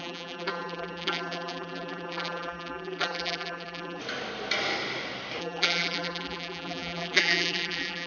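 A hammer striking metal in a workshop, about eight blows at uneven intervals of roughly a second, several of them leaving a short metallic ring.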